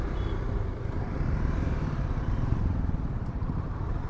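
A motorcycle engine running at low revs, a steady low rumble with outdoor traffic noise.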